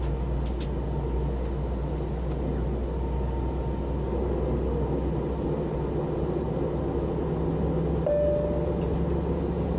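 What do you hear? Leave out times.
Airbus A321 passenger cabin on the ground: a steady rush of air and machinery.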